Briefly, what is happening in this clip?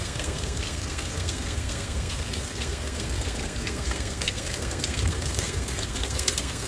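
Heavy rain pouring steadily.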